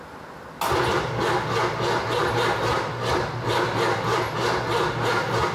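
Starter cranking the 6.2L Detroit diesel V8 of a 1990 Chevy pickup, kicking in abruptly about half a second in: a steady starter whir with an even rhythm of compression pulses, not catching. It is cranking on jumper cables because of a dead battery.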